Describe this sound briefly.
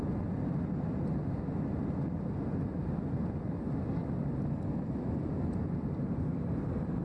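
Steady cabin noise of a jet airliner in flight: the low, even rush of its engines and the airflow over the fuselage, heard from a passenger seat inside the cabin.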